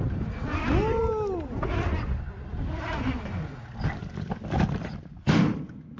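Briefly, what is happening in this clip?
Electric dirt bike running down a plastic waterslide and out onto gravel, with a steady low rumble throughout.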